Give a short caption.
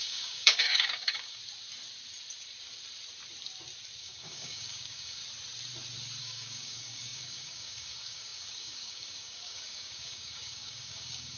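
Kembang goyang (rosette cookie) batter frying in hot oil in a wok.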